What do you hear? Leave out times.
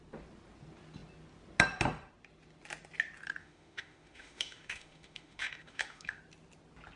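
Kitchen utensils clinking and striking against a bowl and dishes.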